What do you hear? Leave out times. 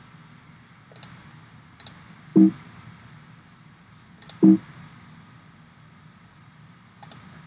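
Computer mouse clicks while working through file save dialogs.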